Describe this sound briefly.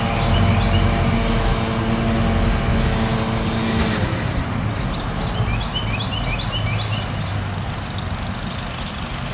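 Engines of passing vehicles on the road alongside.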